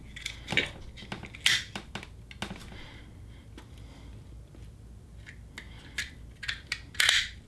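Hands handling a plastic fuse holder and a small inline current/voltage meter: irregular clicks, taps and rubbing, with a few louder scuffs, over a steady low rumble.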